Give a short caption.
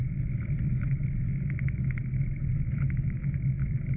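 Steady wind rush and rumble on a camera moving fast along a gravel riverside towpath: a constant low drone under a high hiss, with a fine rattle throughout.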